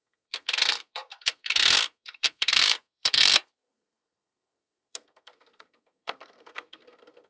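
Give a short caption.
Small magnetic balls clicking and snapping together in quick runs of sharp metallic clacks.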